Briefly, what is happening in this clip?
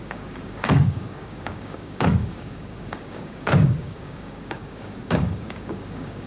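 Large plastic jugs struck by hand as percussion, giving hollow thuds.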